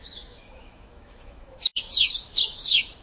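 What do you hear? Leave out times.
Bird-like chirping: about ten quick, high chirps, each sweeping down in pitch, coming in irregular twos and threes.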